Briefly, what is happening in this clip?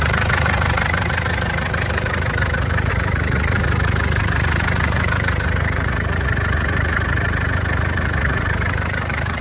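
1998 Hyundai Galloper II's engine idling steadily, heard at the open engine bay.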